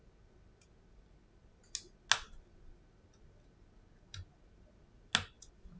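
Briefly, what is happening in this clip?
Sparse, irregular small clicks and taps from hands working on an opened iPhone 7: handling the phone's frame, display assembly and internal parts, about seven sharper clicks spread over the stretch.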